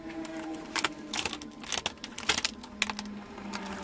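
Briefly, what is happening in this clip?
Light, irregular clicks and taps from hand tools and multimeter test probes being handled on an LED TV's power-supply circuit board.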